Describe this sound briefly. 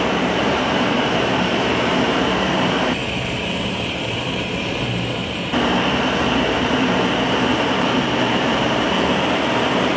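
Handheld gas blowtorch running.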